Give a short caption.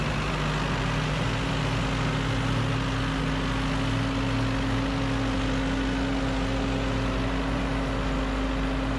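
Ford 5610 tractor's four-cylinder diesel engine running steadily at an even speed.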